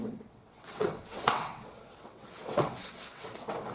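Karate uniform (gi) snapping sharply as punches are thrown: four cracks spread across a few seconds, the loudest about one and a half seconds in.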